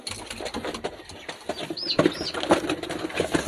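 Racing pigeons flapping and fluttering in the loft as they are caught by hand, a busy run of quick wing flaps and rustles. Two short high squeaks come about two seconds in.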